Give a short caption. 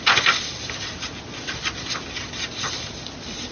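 Pages of a hardcover picture book being turned and handled: a few faint rustles and taps.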